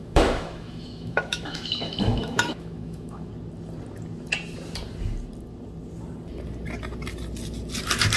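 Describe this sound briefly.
Utensil sounds: a few taps and clinks of chopsticks and a spoon against a pan and plate.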